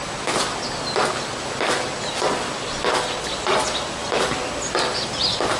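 Footsteps on a concrete patio: about nine sharp steps at an even walking pace, with a few faint bird chirps.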